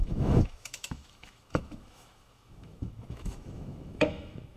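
Clothing rubbing close against the microphone, then a few scattered sharp clicks and taps as the torque wrench and socket are handled on the axle nut.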